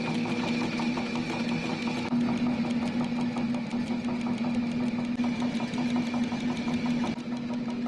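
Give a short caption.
Techsew 2750 Pro cylinder-arm leather sewing machine running steadily at speed to wind a bobbin: a constant hum with a fast, even ticking from the mechanism.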